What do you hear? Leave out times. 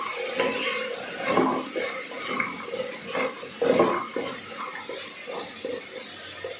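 Wooden spatula stirring chopped vegetables in an open pressure cooker.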